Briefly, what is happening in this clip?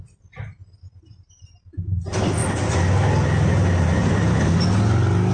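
Inside the car of a moving KTM-5M3 tram: the running rumble.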